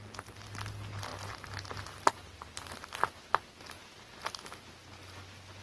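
Metal tweezers picking at green fake pimples under clear plastic film: soft crinkling of the plastic, then four sharp clicks from about two seconds in.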